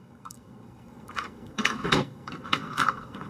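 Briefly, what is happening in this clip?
Plastic toy train coaches being handled and set down on a wooden surface.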